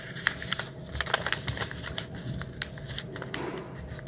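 A strip of paper being folded lengthwise and creased by hand on a table: light crinkling and rustling with many small crackles.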